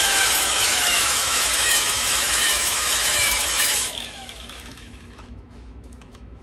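Corded electric drill spinning a ball hone inside an oiled cast-iron cylinder sleeve of a Mercury 150 2.5 outboard block, the finish hone that smooths the crosshatch, while the hone is stroked up and down the bore. The drill stops about four seconds in, followed by a few faint clicks.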